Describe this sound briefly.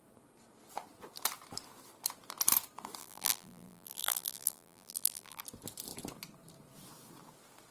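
Sharp clicks and light metallic rattles as a Dan Wesson airsoft revolver's cylinder is swung out and its brass shells are pulled from the chambers and put down.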